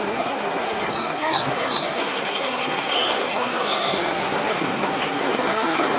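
Outdoor ambience: a steady background hiss with a few short, high bird chirps and calls scattered through, the busiest run a little over two seconds in.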